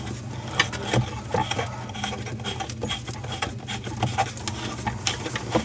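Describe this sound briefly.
Irregular small clicks and scraping as a plastic faucet mounting nut is worked loose on its plastic shank under a bathroom sink, over a steady low hum.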